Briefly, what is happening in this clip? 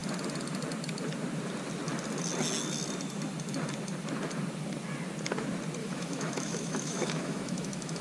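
Spinning reel being cranked to retrieve a lure: a steady whir of the reel's gears with faint rattling ticks.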